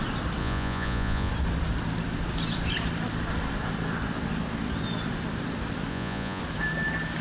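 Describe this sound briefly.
Rural field ambience.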